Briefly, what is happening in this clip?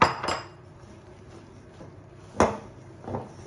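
A spoon and a spatula clinking and knocking against a glass mixing bowl and a ceramic bowl while ground almonds and flour are folded into meringue.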